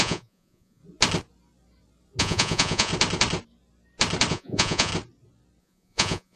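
Computer keyboard typing in short bursts of keystrokes. First come a few single keys, then a quick run of about eight keystrokes a little over one and a half seconds in, then more short runs of two to four keys.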